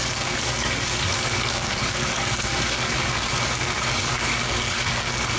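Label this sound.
frying food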